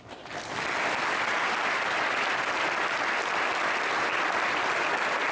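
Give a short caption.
Audience applauding.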